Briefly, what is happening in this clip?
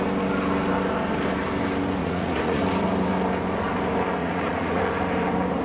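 A large vehicle engine running steadily at raised revs, its pitch shifting slightly now and then.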